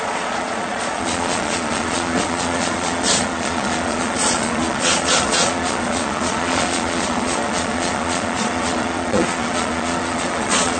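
Trigger spray bottle squirting cleaner onto a bathtub in short hissing bursts: one about three seconds in, a quick run of three around six seconds, another near the end. Under it comes the rubbing of a gloved hand wiping the tub, and a single knock about nine seconds in.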